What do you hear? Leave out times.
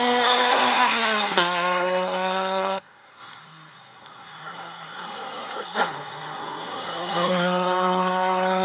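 Rally car engines accelerating hard on a stage.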